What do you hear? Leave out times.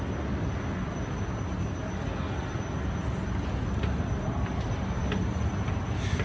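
Steady low rumble of an MRT station concourse, with a thin high whine over it and faint voices in the background.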